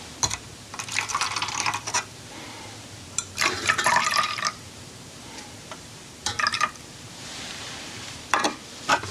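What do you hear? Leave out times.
Camp gear being set down and handled on a slatted metal camp table, with repeated clinks and knocks, and several short pours of liquid, with a measuring cup and a bottle of denatured alcohol in hand.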